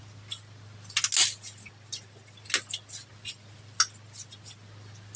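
Clear slime being pressed and worked by hand, giving irregular sticky clicks and pops, the two loudest about a second in and near the end.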